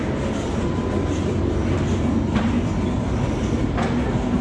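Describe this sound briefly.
Ghost-train ride car rolling along its track: a steady low rumble and clatter of the wheels, with occasional clicks.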